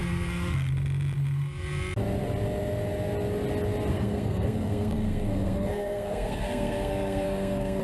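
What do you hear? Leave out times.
Spec Miata race car's four-cylinder engine running hard at high, nearly steady revs, picked up by an onboard camera along with wind and road noise.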